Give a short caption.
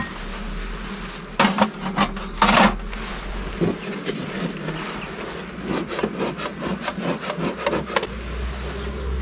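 Honeybees buzzing at an open hive while wooden hive frames are scraped and rubbed as they are pried apart and lifted.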